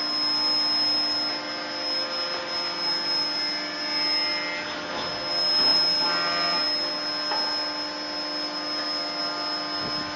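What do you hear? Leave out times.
Multi-station induction heater for round steel bars running: a steady high-pitched whine over a steady lower hum.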